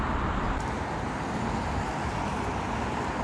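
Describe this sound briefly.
Wind on a camera microphone over steady city traffic hiss.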